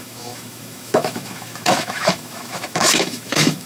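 Several light clicks and knocks of plastic VHS cassettes and cases being handled and set down, starting about a second in.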